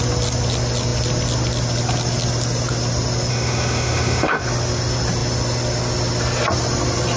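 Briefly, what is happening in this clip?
Hand tools working at an engine-mounted high-pressure fuel pump as it is pried back against its internal spring.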